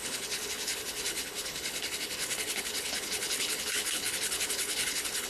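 Fiberglass scratch brush scrubbing battery-leak corrosion off a circuit board's copper traces, back towards bare copper: a fast, even scratching, with two sharper clicks about four seconds in.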